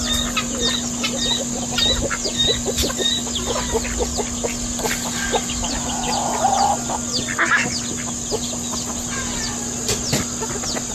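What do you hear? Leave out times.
A flock of chickens clucking and calling as they forage.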